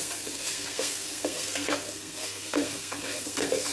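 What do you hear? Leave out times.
Sliced onions and tomatoes sizzling in hot oil in a stainless steel pan while being stirred and sautéed with a spatula. The spatula now and then scrapes and knocks against the pan in sharp, irregular clicks over the steady hiss of the frying.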